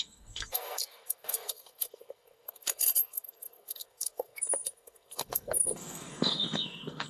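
Loose steel wheel bolts clinking and clicking as they are unscrewed by hand and handled, with a brief cluster of metallic clinks about two and a half seconds in. Birds chirp about five and a half seconds in.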